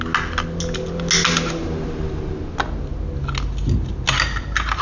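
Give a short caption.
Sharp plastic clicks and cracks as the snap-fit plastic case of an LED panel driver is pried open and its circuit board pulled out.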